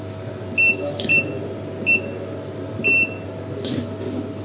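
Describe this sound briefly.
Battery spot welder's control panel beeping as its weld-pulse time is stepped up, one short high beep per button press.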